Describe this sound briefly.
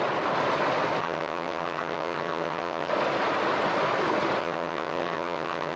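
Small rocky mountain stream cascading and splashing over rocks in a steady, unbroken rush of water.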